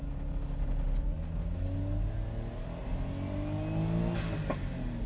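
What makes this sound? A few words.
car engine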